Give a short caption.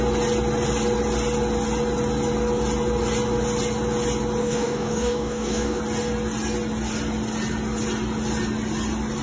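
Corn flake hot-air roasting machine and its vibrating discharge conveyor running: a steady mechanical hum with two held tones.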